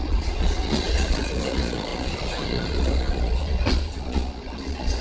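Passenger coaches rolling slowly as the train pulls in to stop, with a low rumble and wheels clicking over rail joints; the loudest click comes about four seconds in.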